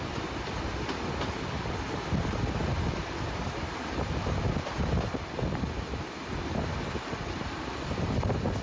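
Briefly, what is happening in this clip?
Passenger carriages of a steam-hauled train running over the rails on a curve: a steady rumble of wheels on track, with thin high wheel-flange squeals that come and go.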